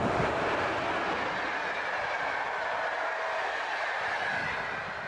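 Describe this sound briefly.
Electric-locomotive-hauled passenger train passing close by at speed: the steady rush and clatter of wheels on rail as the carriages go past, with a faint high whine falling in pitch.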